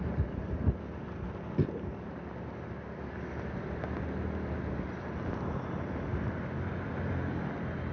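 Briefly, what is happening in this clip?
Steady vehicle engine and road noise from riding along a street.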